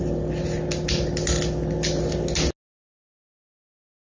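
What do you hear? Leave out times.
Foil capsule being peeled and torn off the neck of a sparkling wine bottle.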